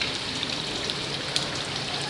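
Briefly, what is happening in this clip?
Hot oil sizzling in a frying pan as wonton wrappers and a battered chicken drumstick deep-fry: a steady hiss with many small scattered pops and crackles.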